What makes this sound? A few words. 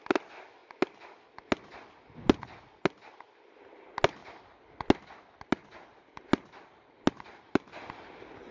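firework cake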